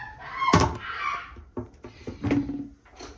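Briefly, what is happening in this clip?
Porcelain toilet tank lid being lifted off and handled.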